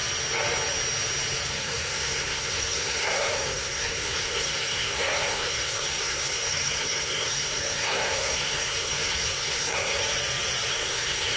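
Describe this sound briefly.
Robert Dollar Co. No. 3 steam locomotive standing and hissing steam.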